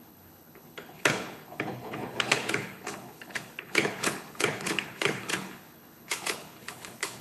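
Metallic clicks and clacks from the jammed mechanism of a 1916 Burroughs Class 3 adding machine as it is worked by hand to free it, with a quick run of clicks near the end.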